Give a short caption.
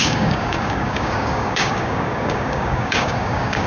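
Sharp, separate knocks of a cracked Samsung Galaxy S III display hitting brick edging.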